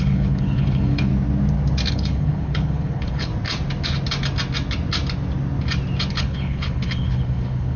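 Small clicks and rattles of wires and metal ring terminals being handled and fitted among the tractor's relay terminals, coming in quick clusters mostly in the middle, over a steady low hum.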